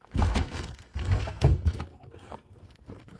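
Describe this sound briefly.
A sharp knock.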